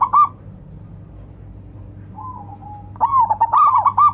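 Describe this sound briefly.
Zebra dove (local Indonesian perkutut) cooing.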